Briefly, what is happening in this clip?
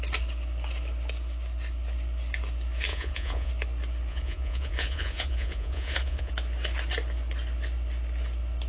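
Paper crinkling and crackling as a sheet of printer paper is folded and creased by hand into a paper airplane, in short irregular crackles. A steady low hum runs underneath.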